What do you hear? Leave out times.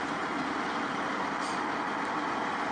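ScotRail Class 158 diesel multiple unit pulling slowly into the platform, its underfloor diesel engines running steadily. The sound grows gradually louder as the train draws alongside, with a few sharp clicks from the wheels and running gear.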